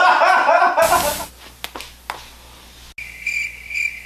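A man's voice trails off in the first second, a short burst of static hiss follows, and from about three seconds in a high chirp pulses steadily, about two to three times a second.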